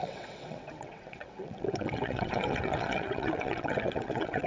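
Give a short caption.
Scuba diver breathing through a regulator, recorded underwater in a GoPro camera housing.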